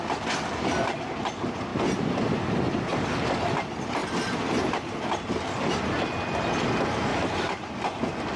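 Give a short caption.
Eastern & Oriental Express passenger carriages rolling past close by: a steady rumble of wheels on track with a running stream of clicks as the wheels cross rail joints.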